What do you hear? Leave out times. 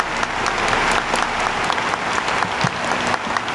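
A large crowd applauding steadily, a dense wash of clapping with individual claps standing out sharply.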